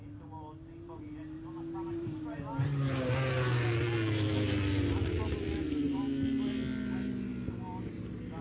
Derby, UK - british motorcycle grand prix 2007 ... motogp free practice 3 ...
british motorcycle grand prix 2007 ... motogp free practice 3 ... one point stereo mic ... audio technica ... to minidisk ... time approx ...